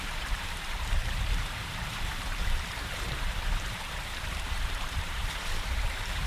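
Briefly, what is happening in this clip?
Small mountain stream running over stones, a steady rushing.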